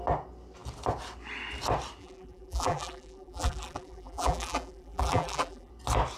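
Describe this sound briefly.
Chef's knife cutting a green bell pepper on a cutting board.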